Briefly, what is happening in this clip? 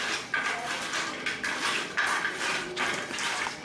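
Hands mixing broken dry roti pieces with curd and spices on a stainless steel plate.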